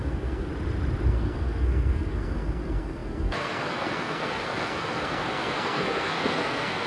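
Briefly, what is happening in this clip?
Strong wind buffeting the microphone with a heavy low rumble.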